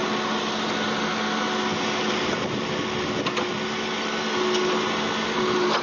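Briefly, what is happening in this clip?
Toro Groundmaster 4100D mower's Kubota four-cylinder engine running steadily.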